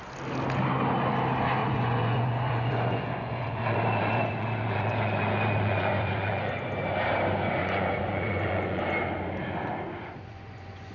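An engine droning steadily with a faint high whine that slowly falls in pitch; it starts about half a second in and stops suddenly near the end.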